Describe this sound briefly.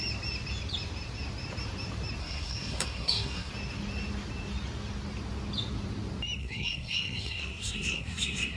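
Outdoor birdsong.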